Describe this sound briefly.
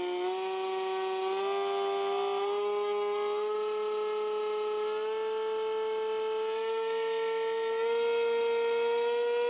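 Electric motor and propeller of a Horizon Hobby AeroScout S2 RC plane being throttled up slowly: a whine that climbs steadily in pitch, with a steady high-pitched tone above it. The propeller is balanced with two strips of electrical tape.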